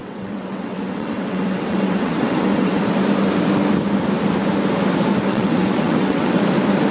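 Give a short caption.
Train running past.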